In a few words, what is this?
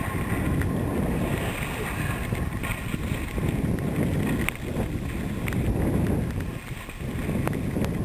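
wind noise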